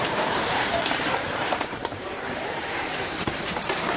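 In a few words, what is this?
handling noise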